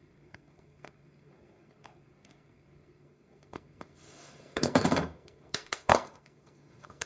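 Small scissors snipping at the tape on a plastic capsule toy's packaging, with faint clicks at first. From about halfway through comes louder rustling and handling of the plastic, with a few sharp plastic clicks.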